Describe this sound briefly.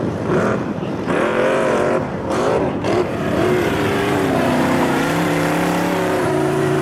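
Mud bog trucks' engines revving hard at high rpm as the trucks plow through a deep mud and water pit.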